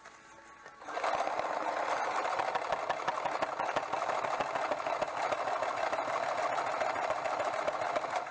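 Frister & Rossmann 502 heavy-duty sewing machine running at speed, stitching a zigzag seam through thick nylon webbing. It starts about half a second in, runs steadily with a rapid needle rhythm, and stops shortly before the end.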